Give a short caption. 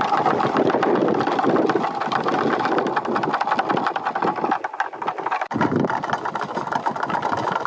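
Homemade plastic-bottle garden windmills spinning in the wind, their bottle blades and pivots giving a fast, continuous clatter that rises and falls a few times.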